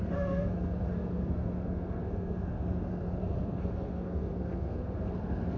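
Steady low marine engine drone with a constant hum, under wind rumbling on the microphone. A brief call about half a second in.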